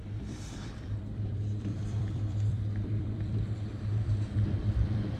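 Poma high-speed quad chairlift running, heard from a moving chair: a steady low hum that grows gradually louder as the chair nears a lift tower.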